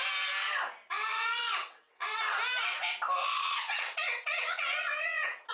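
Double yellow-headed Amazon parrots calling loudly: a run of pitched calls that slide up and down, with short breaks about a half and one and a half seconds in.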